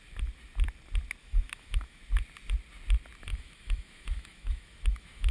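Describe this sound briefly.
Running footfalls carried through a body-worn action camera.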